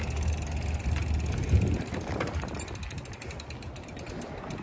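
Mountain bike's freewheel hub ticking rapidly as the bike coasts, over a low rumble, with a bump about two seconds in.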